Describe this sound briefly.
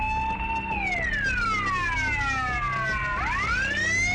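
Emergency vehicle siren wailing.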